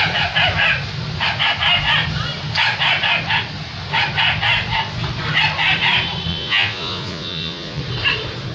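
A dog yapping in quick clusters of three or four short, high yaps about once a second, played through a smartphone's small speaker, over a steady low hum. The yaps thin out near the end.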